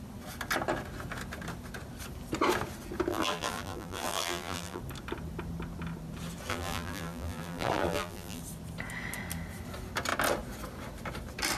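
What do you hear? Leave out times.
Irregular clicks, taps and light metallic knocks as hands handle and fit the stamped-steel shield plate of a PS4 console.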